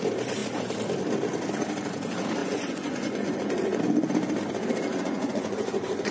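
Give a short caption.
Boat engine running steadily close by, an even, fast-knocking chug.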